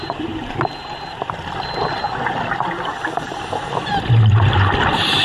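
Underwater sound around a scuba diver: a steady bubbling, gurgling wash with scattered sharp clicks, and a louder low burst of the diver's exhaled regulator bubbles about four seconds in. It cuts off suddenly near the end.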